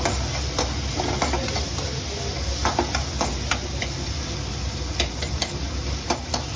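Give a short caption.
A utensil stirring noodles in a frying pan, clicking and scraping against the pan in irregular strokes over a steady sizzle.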